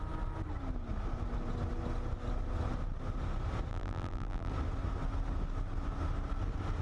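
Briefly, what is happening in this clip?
Porsche 930 Turbo's turbocharged air-cooled flat-six heard from inside the cabin on track, over a heavy low rumble.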